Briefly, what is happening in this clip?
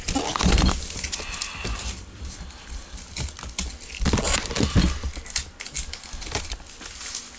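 Computer keyboard being typed on in irregular bursts of clicks.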